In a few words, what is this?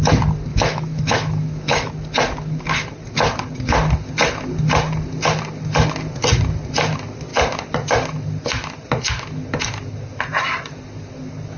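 knife chopping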